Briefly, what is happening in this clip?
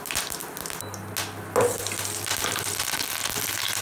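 Mustard seeds popping in hot oil in a stainless steel pan, with sharp irregular pops.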